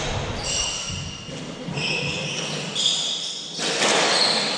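Squash players' shoes squeaking in short, high squeals on the court floor during a doubles rally, with thuds of the hardball.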